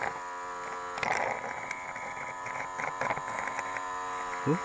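Small battery-powered honey suction pump running with a steady electric hum while its tube draws honey from stingless bee honey pots, with a short hiss and scattered clicks about a second in.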